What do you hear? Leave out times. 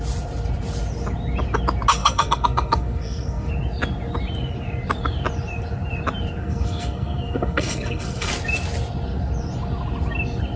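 Wild junglefowl and small birds in the open.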